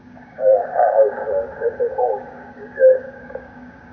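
Single-sideband voice from a 75-meter ham contact coming through the Yaesu FTdx5000MP's speaker. It sounds thin and muffled, with everything above about 2 kHz cut away by the receiver's narrow DSP filter, engaged against a station transmitting 2 kHz away. The voice fades out after about three seconds over a faint low steady tone.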